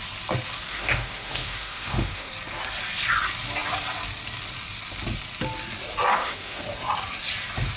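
Diced potatoes sizzling in fried masala in a frying pan while a wooden spatula stirs them to coat them in the spices, with irregular soft knocks and scrapes of the spatula against the pan about once a second.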